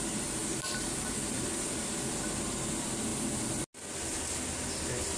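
Low steady background noise with a single light click about half a second in, then a brief dropout and a short swell of noise.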